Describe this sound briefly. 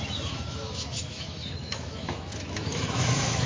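Caged birds chirping faintly.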